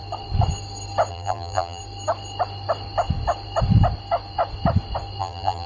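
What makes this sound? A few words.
rat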